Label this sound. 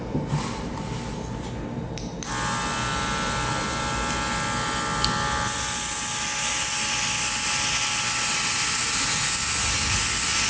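airbrush compressor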